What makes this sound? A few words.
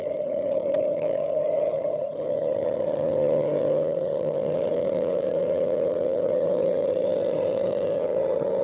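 moped engine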